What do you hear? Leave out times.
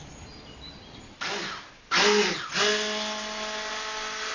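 Electric hand mixer beating eggs and sugar in a glass bowl. First come several sharp clicks and knocks.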